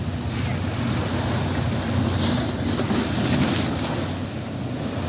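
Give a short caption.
Wind-driven choppy sea water, with strong wind buffeting the phone's microphone as a steady low rumble and a few stronger gusts.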